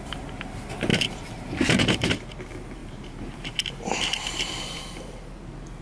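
Handling noise from a handheld camera being carried: a few knocks and scraping rustles, loudest in a cluster about one and a half seconds in, over a steady low hum.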